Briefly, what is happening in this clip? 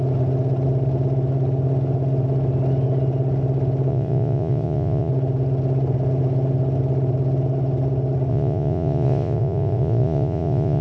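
Full-size demolition derby car's engine running at a steady speed, with two brief dips in revs.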